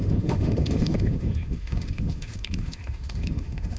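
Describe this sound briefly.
Close water splashing and sloshing from a hooked catfish thrashing at the surface.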